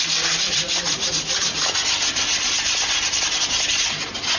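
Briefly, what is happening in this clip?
Hand wet-sanding of painted sheet-steel toy parts with wet-and-dry sandpaper: a gritty rubbing in rapid back-and-forth strokes that goes on in spells, louder in some stretches than others.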